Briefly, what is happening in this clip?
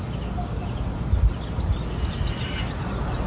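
Small birds chirping now and then over a steady low outdoor rumble.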